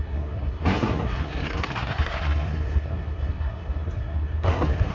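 Aerial fireworks: a sharp burst about a second in, followed by a spell of dense crackling, and another burst with crackling near the end, over a steady low rumble.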